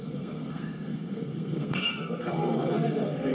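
A bat hitting a pitched baseball: one sharp crack about one and a half seconds in, followed by spectators' voices shouting.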